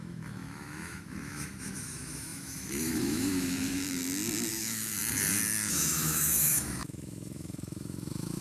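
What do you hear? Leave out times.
Four-stroke Honda motocross bike engine revving up and down as the bike is held in wheelies.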